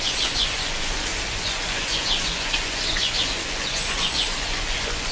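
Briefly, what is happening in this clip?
Light rain falling steadily.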